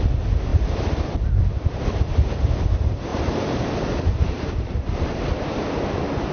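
Strong gusting wind rushing through bare winter forest trees, with heavy wind buffeting on the microphone. A stronger gust swells about halfway through and eases off again near the end.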